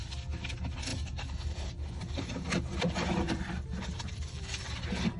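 Wrapping paper handled on a paper trimmer: soft rustling and sliding with a few sharp knocks. The loudest knock comes about halfway through and another near the end.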